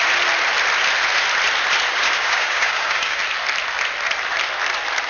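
A large crowd applauding. The clapping slowly dies down, so that single claps stand out more near the end.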